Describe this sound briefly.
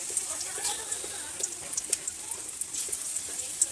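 Battered chicken pakoras deep-frying in hot oil in a kadai: a steady sizzle with scattered crackles and pops.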